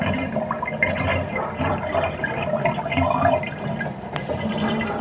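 Bathtub water draining out through a trip-lever drain that has just been flipped open, a steady watery running sound: the freed plunger stopper is letting the water go.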